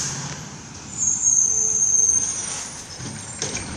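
Garbage truck approaching along the street, its engine running with a low rumble, and a high-pitched squeal lasting about a second and a half from about a second in.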